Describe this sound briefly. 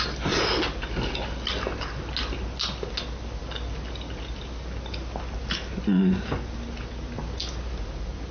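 Close-up eating sounds: chewing and biting, with scattered sharp cracks and clicks as shellfish shells are picked and peeled apart by hand.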